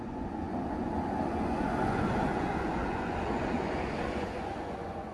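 A tram passing by, its running noise growing louder to a peak around the middle and then fading away.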